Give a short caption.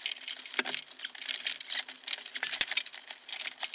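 Rustling, crinkling and small clicks of electrical cables being pulled and untangled by hand.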